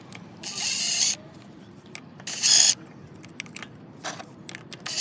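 Ratchet wrench backing out the 10 mm cap screws of a selectable locking hub's cover, its pawl clicking in four short bursts, with small metal clicks and taps between.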